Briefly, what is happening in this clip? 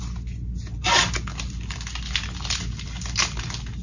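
Soft clicks and rustles of trading cards being handled.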